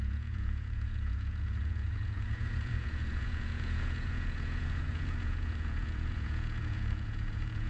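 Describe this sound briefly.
Yamaha Sidewinder snowmobile's turbocharged three-cylinder four-stroke engine running under way, a loud, steady low drone whose pitch rises and falls gently with the throttle.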